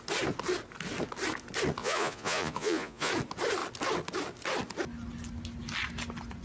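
Horse nibbling and rubbing its muzzle against a jacket close to the microphone: loud rasping, rubbing strokes, about three a second. About five seconds in they stop, leaving a quieter low steady hum with faint taps.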